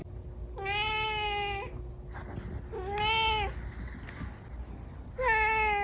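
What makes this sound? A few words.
cat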